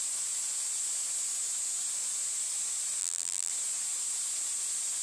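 Electric drill running steadily at high speed, spinning a Ford 302 engine valve while it is scrubbed clean of carbon: a loud, even, high-pitched hiss.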